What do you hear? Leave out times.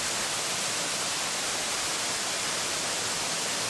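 Mountain waterfall and its cascades pouring over rocks into a stream.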